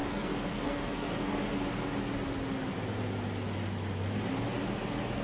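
WWII armored vehicle's engine running loudly as the vehicle drives, heard from on top of its turret; the engine note shifts about halfway through.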